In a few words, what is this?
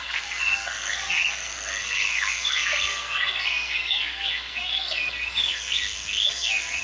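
birds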